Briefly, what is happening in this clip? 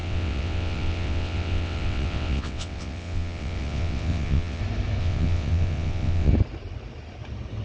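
Ram pickup truck driving, heard inside the cab: a steady low engine and road rumble.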